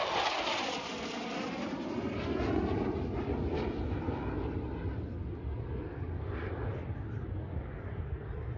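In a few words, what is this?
jet engine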